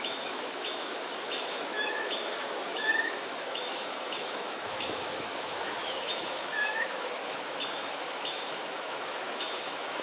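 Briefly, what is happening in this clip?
Steady high-pitched drone of an insect chorus.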